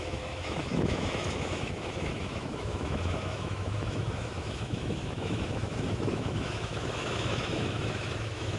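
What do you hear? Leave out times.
Wind buffeting the microphone in an open field, over the faint steady drone of a distant engine.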